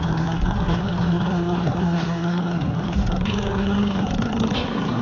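Small engine on a homemade paddock vacuum running steadily, its pitch rising a little past halfway as the throttle is opened up for more suction.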